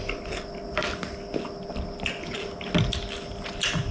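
Chewing of crispy fried anchovies (ikan bilis) in sambal: scattered short, sharp crunches, irregular and about a second apart.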